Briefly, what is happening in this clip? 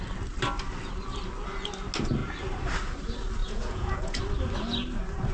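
A few sharp knocks of a cleaver chopping goat meat and bone on a wooden log block, over a low background rumble.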